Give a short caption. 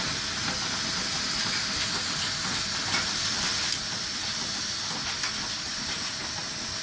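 Factory machinery running.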